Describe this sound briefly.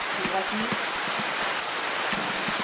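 Heavy downpour: rain falling steadily, an even hiss of drops with no let-up.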